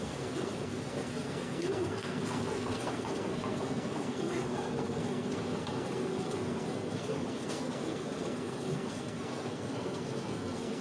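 Foot-powered potter's kick wheel spinning with a steady rumble, a few sharp clicks over it, as wet clay is thrown into a cylinder. Faint voices briefly about one and a half seconds in.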